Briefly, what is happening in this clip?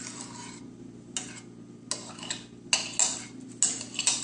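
Metal spoon scraping and clinking against a plastic bowl as diced strawberries are pushed out onto a plate of fruit.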